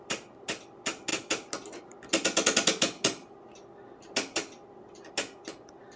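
Detent clicks of a Tektronix 475 oscilloscope's TIME/DIV rotary switch turned by hand through its sweep settings: scattered single clicks, a fast run of about ten clicks in the middle, then a few more near the end.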